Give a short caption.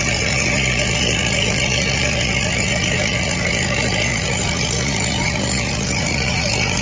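Diesel tractor engine running steadily at a constant speed, driving a PTO water pump.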